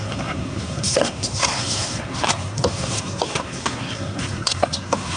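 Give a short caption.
A metal spoon stirring dry cake mix (flour, cocoa powder and sugar) in a stainless steel bowl.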